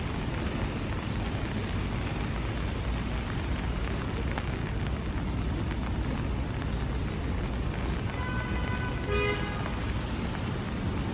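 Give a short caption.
Steady city background noise: a low traffic rumble under a continuous hiss of rain.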